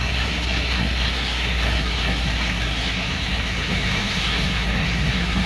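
Heard from inside the cabin, a 1970s Mitsubishi Colt's engine runs with a steady low drone while driving, over an even hiss of rain and tyres on the wet road. About four seconds in, a steady higher tone from the drivetrain joins in.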